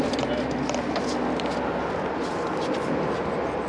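Steady drone of vehicle traffic on the highway bridge overhead, with scattered faint clicks.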